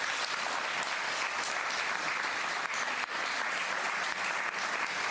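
Audience applause, a dense steady clapping that starts suddenly and cuts off sharply near the end.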